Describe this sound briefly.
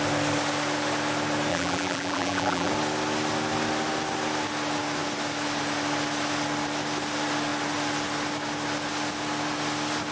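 Tow boat's engine running at a steady towing speed, a constant drone over the hiss of water and wind.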